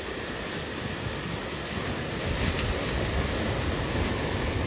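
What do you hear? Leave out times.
Ocean surf breaking and washing onto the beach.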